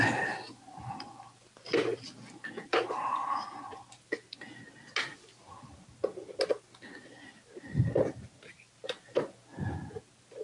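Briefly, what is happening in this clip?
Irregular clicks and knocks of small plastic antennas being handled and fitted to the antenna ports on the back of a Telus Smart Hub MF279 cellular modem.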